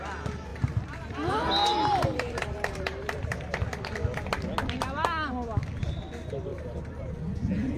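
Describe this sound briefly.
Voices of players and onlookers calling out around a sand volleyball court.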